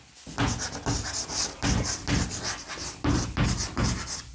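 Chalk writing on a blackboard: about a dozen short taps and scrapes, one for each stroke of the letters, starting about half a second in.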